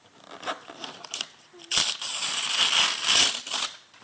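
Wrapping paper being torn and crumpled off a gift box: a few light rustles at first, then about two seconds of loud, continuous tearing and crinkling in the second half.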